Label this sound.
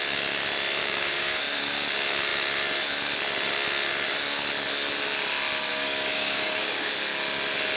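impact driver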